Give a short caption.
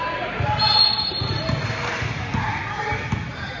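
A basketball bouncing on a gym floor during play, with short knocks throughout, and players' and spectators' voices calling out in bursts several times, all echoing in a large gym hall.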